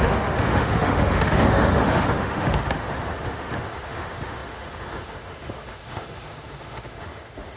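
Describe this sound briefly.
Wind rushing over the microphone on a moving Bajaj Dominar 250 motorcycle.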